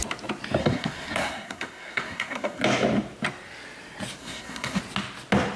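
A small flat-blade screwdriver clicks and scrapes against the plastic door handle trim of a Nissan Frontier rear door as the trim is pried off. A sharp snap comes near the end as the trim pops free.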